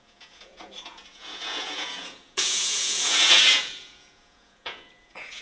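A cut steel sheet being dragged and lifted off the plasma table's metal slats: scraping and rubbing that builds, then a loud rushing hiss for about a second near the middle, followed by a few clanks and a faint wavering ring from the sheet metal.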